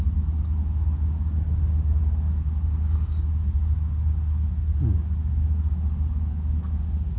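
A steady low rumble, with a short falling whine about five seconds in.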